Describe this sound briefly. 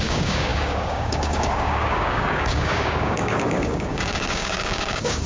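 Bursts of rapid automatic gunfire and booming explosions over a steady low rumble.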